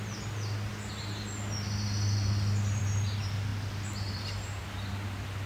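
A small songbird sings high, thin chirps and short trills in broken phrases, over a steady low hum.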